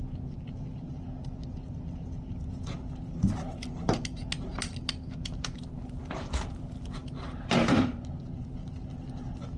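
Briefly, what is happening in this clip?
Metal clicks and clinks of a roller chain being handled in a block-style chain breaker and pulled apart by hand.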